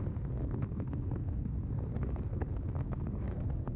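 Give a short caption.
Wind buffeting the microphone of a car driving at road speed, over a steady low rumble of the car and its tyres.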